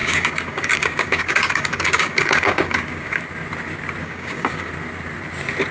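A quick run of light clicks and taps as a black plastic blush compact is slid out of its cardboard box and handled, thinning out to a few scattered taps after about three seconds.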